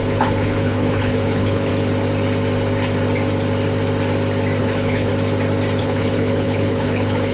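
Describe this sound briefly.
Steady low hum of the aquarium's air pump, with faint bubbling water from the air-driven sponge filter.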